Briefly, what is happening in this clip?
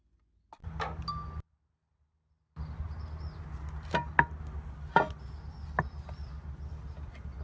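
Metal cookware and plates clinking and knocking.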